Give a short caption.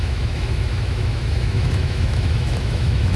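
Wind rumbling on an outdoor microphone at a rocket launch pad.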